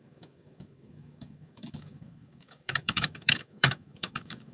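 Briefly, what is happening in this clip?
Typing on a computer keyboard: a quick run of keystrokes, with a few scattered single clicks before and after.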